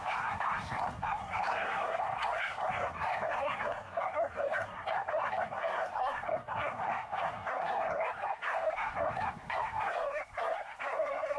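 A pack of boar-hunting dogs yelping and whining without a break, many voices overlapping.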